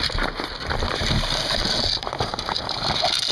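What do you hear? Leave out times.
Grass and leaves rustling and brushing against a gun-mounted camera, with irregular clicks and knocks from handling.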